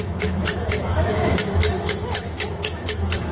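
Hand chisel struck with a hammer, cutting into stone: a steady run of sharp taps about four a second.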